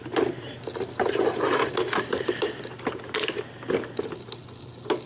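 Rubber drive track being worked back onto the plastic wheels of a Zodiac MX6 suction pool cleaner: scattered clicks and knocks of plastic and rubber being handled, the sharpest about three seconds in.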